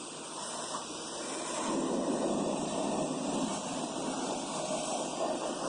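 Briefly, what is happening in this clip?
Pressure washer wand spraying a steady jet of water onto a metal truck wheel and tire, rinsing the cleaner off.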